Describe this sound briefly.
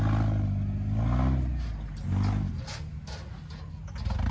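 Lifted Toyota pickup rock crawler's engine revving under load as it climbs a rock ledge.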